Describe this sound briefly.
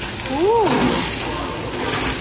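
Beef intestines (tetchan) sizzling steadily on a tabletop barbecue grill's wire mesh, with a few light clicks.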